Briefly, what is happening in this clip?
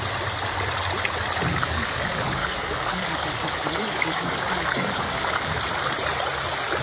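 Water dripping and trickling from a mossy cliff overhang into a lake: a steady splashing patter made of many small drops.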